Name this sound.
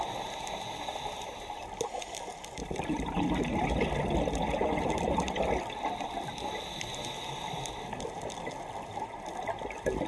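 scuba bubbles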